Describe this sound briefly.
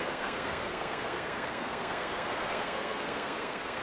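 Ocean surf breaking and washing over the shallows of a sandy beach: a steady, loud rush of water.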